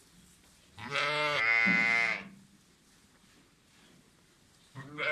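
Zwartbles sheep bleating twice: a long bleat about half a second in that lasts about a second and a half, and a shorter one near the end.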